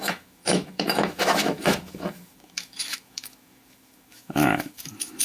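Small metal parts clicking and clinking as they are handled: washers being swapped on an aluminium adjustment knob and its screw, then fitted against the powder bar. Scattered sharp taps, the loudest about a half and one and a half seconds in, with a few lighter ticks near the end.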